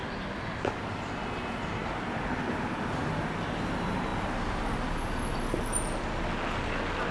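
Street traffic noise: a steady wash of passing vehicles that grows slightly louder toward the end, with one sharp click about half a second in.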